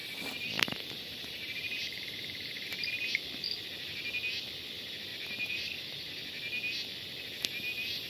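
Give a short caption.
Loud insect chorus.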